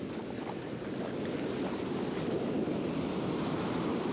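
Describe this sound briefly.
Ocean surf breaking and washing up a sandy beach at the water's edge, with wind on the microphone.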